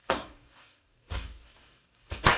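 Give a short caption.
Bare feet stepping and stamping on a pile of individually wrapped fortune cookies on a hard floor, crushing them.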